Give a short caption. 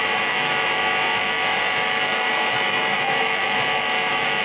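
Steady electrical hum and buzz, made of many fixed tones at an unchanging level.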